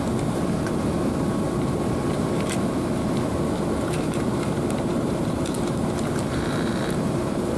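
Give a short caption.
A steady low mechanical hum with faint steady tones in it, and scattered faint clicks of a cat lapping from a plastic bowl.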